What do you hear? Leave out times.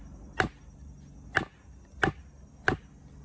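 Batoning.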